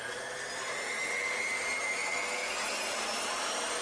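Stand mixer running with its whisk beating egg whites in a steel bowl: a steady motor whine that builds up over the first second, as the whites begin to whip into foam.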